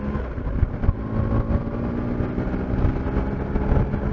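Triumph Explorer's three-cylinder engine running at a steady cruise, heard from a microphone inside the rider's helmet, over a low rumble of wind noise.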